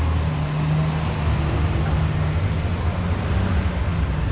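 Garbage truck's engine running with a low, steady drone over city street noise.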